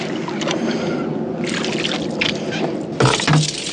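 A small hooked bass splashing and thrashing at the water's surface as it is reeled up to the boat, followed by a few sharp knocks near the end.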